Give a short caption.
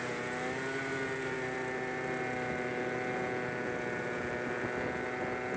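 50cc Peugeot Jet C-Tech scooter engine idling at a stop.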